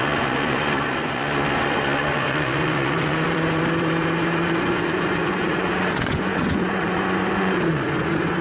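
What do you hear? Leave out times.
Vehicle engine running steadily at highway speed, heard from inside the cab over road noise, its pitch dipping and recovering a few times.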